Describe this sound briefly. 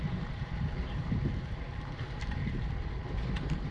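Steady low wind noise on the microphone of a camera riding along on a bicycle climbing slowly uphill, with a few faint ticks.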